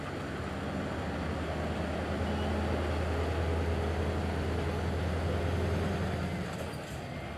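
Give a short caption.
Heavy diesel semi-trucks with tipper trailers full of crushed concrete driving past under load, engines running low and steady with tyre and road noise.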